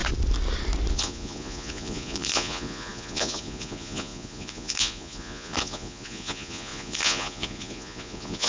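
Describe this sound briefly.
Small fire of dry twigs crackling.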